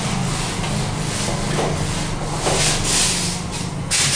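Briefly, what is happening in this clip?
Scattered soft rubbing and shuffling sounds at a whiteboard as a duster wipes the board and the teacher moves about, with a few brief high squeaks, over a steady low hum.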